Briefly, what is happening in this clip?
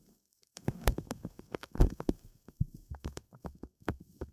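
Thin, hard vinyl film being crinkled by hand: irregular clusters of sharp crackles.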